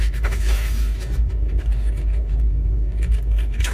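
Scissors snipping through a book page, a run of short cuts with paper rustle, busiest in the first second and a half.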